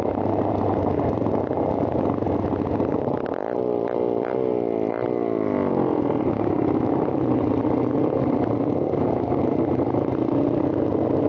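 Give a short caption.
Engine of a 1969-or-older dirt-track motorcycle running, heard up close from the rider's own bike.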